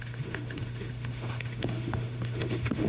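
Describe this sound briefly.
Muffled underwater sound of a swimming pool heard with the microphone submerged: faint clicks and bubbling over a steady low hum.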